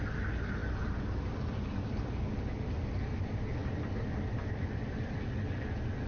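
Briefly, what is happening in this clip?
Water being squeezed from a plastic squeeze bottle into a small plastic measuring cup.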